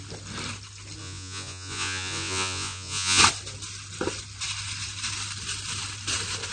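Aluminium tin foil being torn and crinkled as it is wrapped around cooked steaks, a run of rustles and crackles with one loud crinkle about three and a half seconds in.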